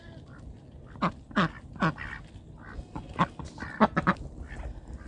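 Domestic ducks quacking softly while they feed: about seven short quacks, scattered singly and in a quick cluster of three near the end.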